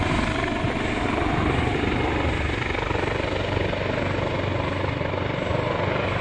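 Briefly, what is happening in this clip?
Fire rescue helicopter flying overhead.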